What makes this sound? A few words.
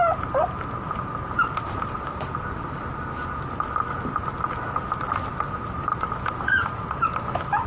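puppy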